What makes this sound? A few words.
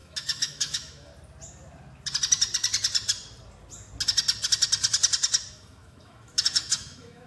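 tree sparrow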